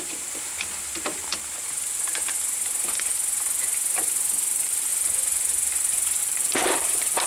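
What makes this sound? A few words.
starter motor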